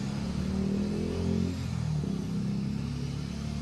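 Handheld electric drill running under load as it bores into the steel tubing of a welded sign frame, its pitch wavering as the bit bites.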